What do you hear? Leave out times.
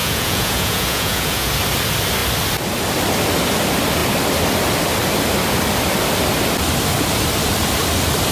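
Waterfall plunging into its pool and running over rocks.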